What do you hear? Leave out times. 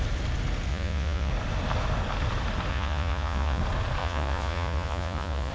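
A vehicle on the move with a steady, fluctuating low rumble, and wind buffeting the microphone.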